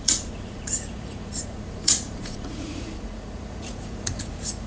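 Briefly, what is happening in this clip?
Titanium framelock folding knife being worked open and shut.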